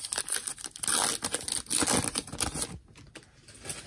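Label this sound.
card pack wrapper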